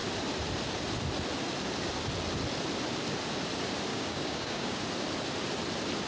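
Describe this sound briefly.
Rocky mountain river rushing over boulders, a steady even roar of water.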